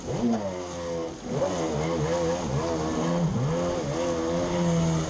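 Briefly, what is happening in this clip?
Yamaha SuperJet stand-up jet ski engine running hard under throttle, its pitch rising and falling again and again as the throttle is worked.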